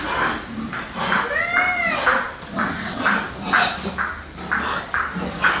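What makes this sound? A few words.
pig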